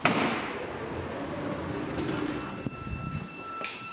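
Subway train and platform screen doors sliding open: a sudden burst of noise about a quarter second in that fades over about a second, then shuffling as passengers board. A steady high tone comes in about three seconds in.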